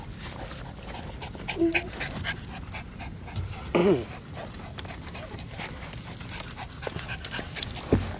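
A dog gives a short whine about halfway through, with scattered light clicks and taps around it.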